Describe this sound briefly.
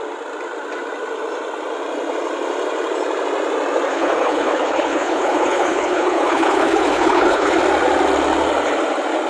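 Diesel engines of a JCB 205 crawler excavator and a Massey Ferguson tractor running steadily. The tractor, pulling a trolley loaded with earth, drives off and passes close.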